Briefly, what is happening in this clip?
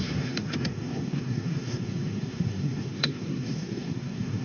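Heavy rain falling on a tent, a steady noise, with a few sharp ticks scattered through it.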